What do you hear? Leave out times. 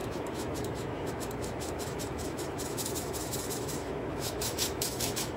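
Fine-mesh metal flour sieve being tapped and shaken by hand as flour sifts through.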